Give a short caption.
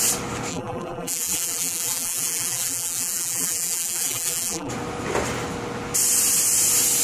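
Compressed-air paint spray gun with a siphon cup hissing steadily as paint is sprayed onto wicker furniture.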